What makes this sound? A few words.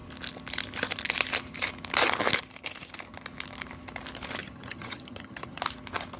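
booster pack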